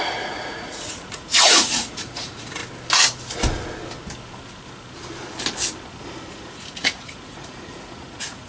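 Strips of tape pulled off a roll in a few short rasps and torn off, the loudest about a second in, followed by small handling clicks.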